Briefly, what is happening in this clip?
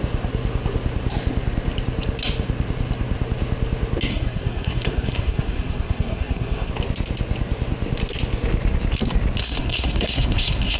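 Hand ratchet clicking in several bursts of rapid clicks as the exhaust manifold-to-head bolts on a Jeep Wrangler's 3.8 L engine are loosened and spun out, with a few single sharp metal clinks in between.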